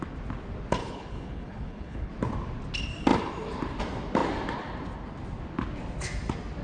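Tennis ball struck by rackets and bouncing on a hard court: about four sharp hits a second or more apart, the loudest about three seconds in.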